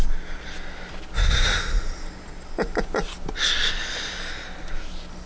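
A man breathing close to the microphone: a heavy breath out about one and a half seconds in, then a softer breath or sniff about four seconds in, with a few small clicks between them.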